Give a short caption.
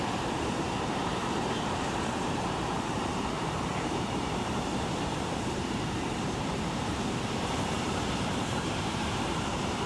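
Freight train of covered hopper wagons rolling past steadily, its wheels running on the rails.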